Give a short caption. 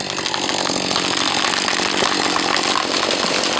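Two-stroke Husqvarna 560 XP G chainsaw idling while a felled spruce cracks and crashes down.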